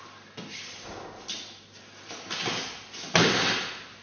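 Two people practising an aikido technique on a thin mat over a hard floor: shuffling bare feet and rustling uniforms with several knocks, then one loud thump with a short echo about three and a half seconds in, as a body or foot strikes the mat.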